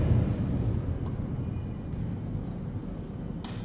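Steady low rumble and hiss of background noise, a little louder in the first second, with one faint click near the end.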